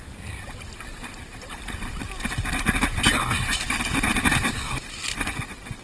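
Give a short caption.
A carp shot with a bowfishing arrow being hauled out of the creek onto the bank.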